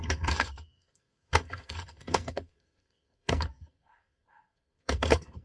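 Small salvaged transformers and motor parts clattering onto a heap of others on a workbench as they are tossed down: four short bursts of metallic clinks and knocks.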